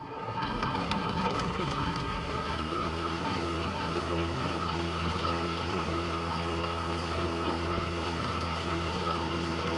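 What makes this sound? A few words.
milling machine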